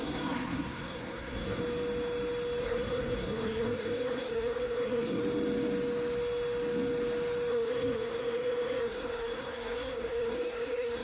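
Schulz electric paint spray gun running steadily, its motor holding a constant whine over the hiss of air and atomised paint. It is spraying matte black vinyl paint at a high flow setting, putting out a very large volume.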